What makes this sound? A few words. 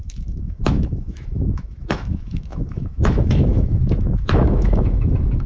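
hand tool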